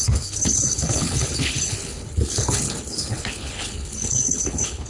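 Bengal kittens' paws thudding and pattering irregularly on a tile floor as they run and pounce, with a light crinkly rustle from a wand toy's shiny streamers. The footfalls thin out toward the end.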